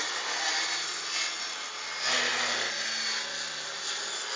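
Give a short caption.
Handheld electric circular saw running and cutting through a plywood panel, its motor note shifting under load.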